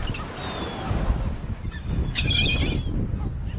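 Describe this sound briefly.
A flock of gulls calling.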